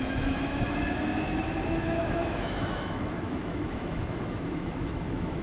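Southeastern Class 465 Networker electric multiple unit pulling away. Its traction motor whine rises in pitch over the first two or three seconds as it accelerates, then fades, over a steady rumble of the coaches rolling past on the rails.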